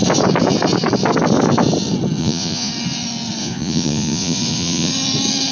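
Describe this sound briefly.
RC monster truck running laps on dirt and gravel, its motor buzzing and rising and falling in pitch as it accelerates and slows.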